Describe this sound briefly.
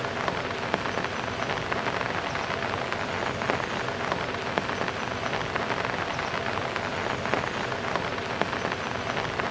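Steady rain splashing on the top of a concrete block wall: an even, dense hiss dotted with many small ticks of individual drops.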